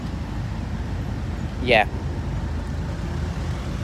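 Steady low rumble of outdoor street background, with a man saying "yeah" once about two seconds in.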